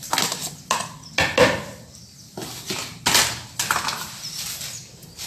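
Plastic blender jar and lid being handled and fitted, giving a run of uneven sharp clicks and knocks, the loudest about a second in. The blender motor is not running.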